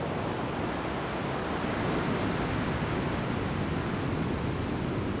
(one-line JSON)
{"title": "牡丹灣, 牡丹鄉, Pingtung County - In the bay", "date": "2018-04-02 12:38:00", "description": "bay, Sound of the waves, wind\nZoom H2n MS+XY", "latitude": "22.20", "longitude": "120.89", "altitude": "2", "timezone": "Asia/Taipei"}